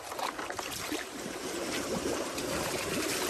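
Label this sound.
water splashing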